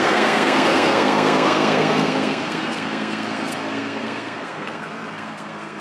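A motor vehicle passing by: a rushing rumble with a faint engine hum that swells to its loudest about a second in, then slowly fades away.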